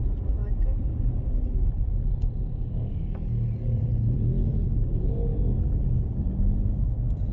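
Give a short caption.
Steady low rumble of a Land Rover Freelander 2 driving slowly over a rough dirt track, engine and tyre noise heard from inside the cabin.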